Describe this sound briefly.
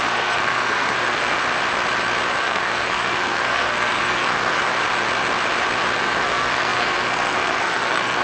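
Easystar model plane's electric motor and propeller running with a steady rush of noise.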